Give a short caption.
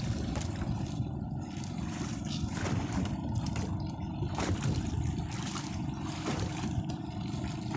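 Steady low rumble and faint hum on a small fishing boat at sea, with scattered short knocks and rustles as a fishing net is hauled aboard by hand.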